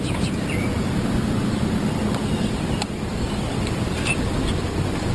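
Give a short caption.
Steady low hum and rumble aboard a bass boat on calm water, with scattered light clicks and ticks.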